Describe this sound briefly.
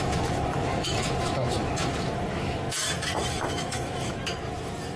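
Metal teppanyaki spatulas clinking and scraping on the steel griddle and utensils, over a steady hum of kitchen noise.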